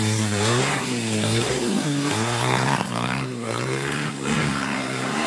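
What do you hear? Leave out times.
Esse Factory pit bike's small engine being ridden hard, revving up and down over and over.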